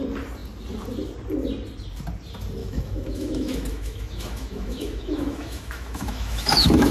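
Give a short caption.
Taklacı (Turkish tumbler) pigeons cooing over and over.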